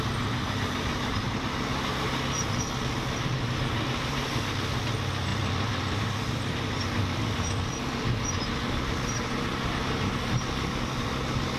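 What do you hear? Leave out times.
Allis-Chalmers crawler tractor's engine working steadily under load as it drags a weight-transfer pulling sled, with the sled grinding along the dirt.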